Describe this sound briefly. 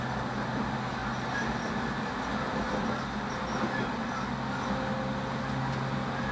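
JR East 209 series (500-subseries) electric train's GTO-thyristor VVVF inverter and traction motors under way, heard from inside a motor car: several steady whining tones, the highest rising slowly, over the rumble of wheels on rail.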